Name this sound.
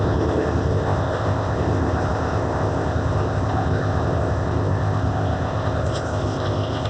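diesel engine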